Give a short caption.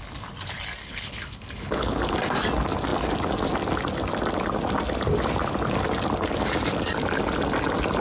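Liquid poured into a pan of vegetables and a fish stew simmering, a steady watery bubbling. A few sharp knocks are scattered through it.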